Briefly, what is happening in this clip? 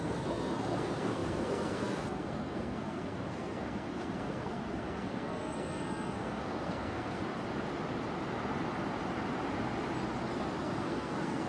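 Steady city street noise of passing traffic.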